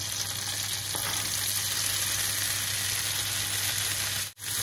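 Butter sizzling in a nonstick frying pan as diced white cabbage is poured in to fry, a steady hiss broken by a brief gap near the end.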